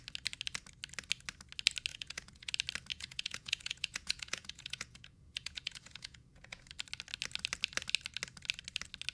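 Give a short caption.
Fast typing on a 60% custom mechanical keyboard in an acrylic case.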